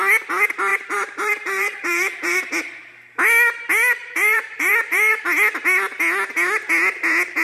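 Buck Gardner duck call blown in a comeback call: two long runs of rapid quacks, about four a second, each run starting loud and tailing off, with a short break a little past two and a half seconds in.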